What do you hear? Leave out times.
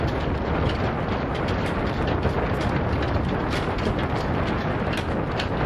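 Strong wind buffeting the microphone in a steady heavy rumble, with quick cracks from flags flapping hard in the gusts.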